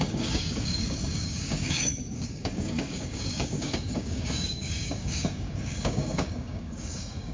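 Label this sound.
train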